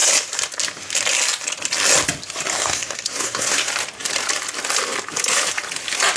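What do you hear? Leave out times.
Plastic wrapping crinkling and rustling in irregular bursts as it is cut with scissors and peeled off a frozen whole chicken.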